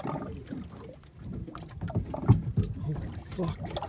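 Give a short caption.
Water sloshing and splashing against a small boat's hull as a large shark swims at the surface right alongside.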